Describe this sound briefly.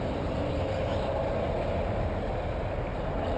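Steady wind noise buffeting the camera microphone.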